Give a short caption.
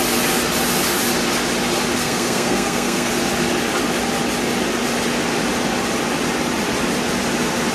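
Steady hiss of a TriTech airless spray gun atomizing cabinet coating, over a constant machine hum.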